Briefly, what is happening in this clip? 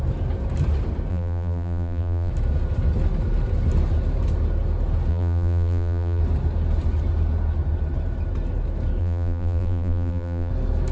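Scania N230UD double-decker bus heard from inside while under way: a steady low diesel rumble, with a whine from its engine and ZF automatic gearbox that rises and falls in pitch as the bus speeds up and slows.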